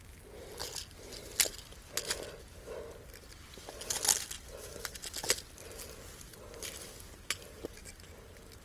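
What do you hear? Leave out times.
Dry grass rustling and crackling as a freshly landed pike is handled on the bank, with sharp clicks scattered through.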